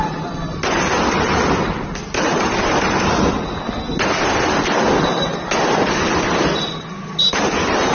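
Firecrackers going off in a run of loud crackling bursts; each burst starts suddenly and fades, and a new one starts about every one and a half seconds.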